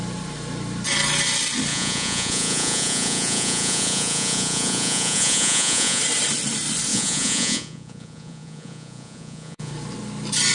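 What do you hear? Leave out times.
10-inch Hi-Tech lapidary trim saw switching on and running, its wet blade cutting a slab from a red jasper block. A loud, steady cutting hiss sits over the motor hum while the stone is pushed through the blade.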